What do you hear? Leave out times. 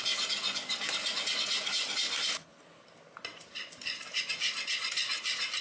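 Wire whisk beating a milk-and-flour cream in a saucepan: a fast run of scraping clicks against the pan.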